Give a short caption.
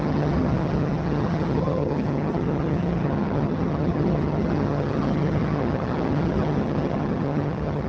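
Whitewater rapids rushing and churning around a raft: a steady, loud rush of water.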